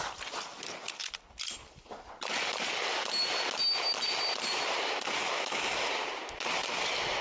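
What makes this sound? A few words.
handgun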